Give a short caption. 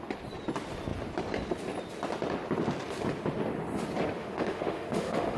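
Fireworks and firecrackers going off at many spots across a town at once: a dense, irregular stream of bangs and crackles.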